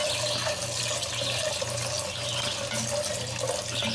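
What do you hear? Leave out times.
Water pouring in a thin stream from a plastic jug into a cast-iron Dutch oven of soaked pinto beans.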